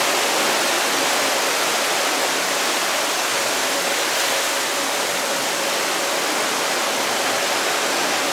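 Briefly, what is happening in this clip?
Steady rushing of open-sea waves and wind heard from a cruise ship's deck, with a faint steady hum underneath.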